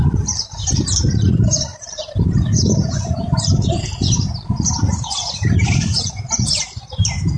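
Many small birds chirping steadily. Low rumbling buffets on the microphone come and go every second or so while the playground spinner turns.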